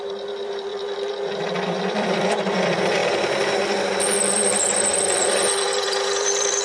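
Small metal lathe running in low gear while a 14 mm drill bit, fed from the tailstock, drills into the spinning pulley blank. A steady motor hum carries a cutting noise that builds up, and the drill starts a high squeal about four seconds in. The lathe is switched off at the very end.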